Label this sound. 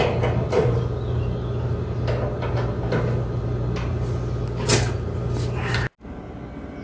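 screwdriver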